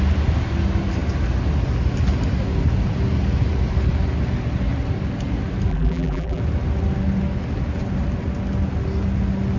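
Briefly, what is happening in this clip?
Steady rain falling on a city street.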